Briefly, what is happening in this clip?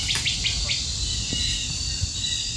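Woodland birds singing, many short high chirps and trills overlapping.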